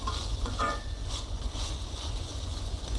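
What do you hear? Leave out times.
Chicken pieces sizzling in a steel pot on a portable stove.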